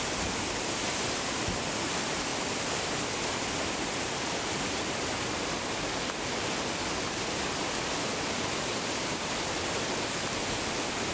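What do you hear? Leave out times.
Whitewater rapid rushing over boulders, a steady, unbroken roar of churning water.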